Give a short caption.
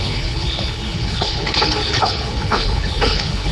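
Jungle ambience: a steady low rumble with faint high chirps of birds or insects, and scattered sharp clicks, a few of them louder.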